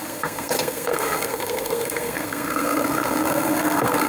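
A few sharp clicks as the radiator's plastic drain screw is turned by hand, then engine coolant streams out into a plastic drip pan: a steady pour that rings with a few held tones and grows slightly louder.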